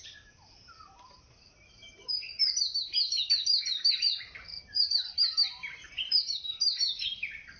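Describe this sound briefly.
Outdoor ambience of birds chirping and calling over an insect chirping in steady high pulses.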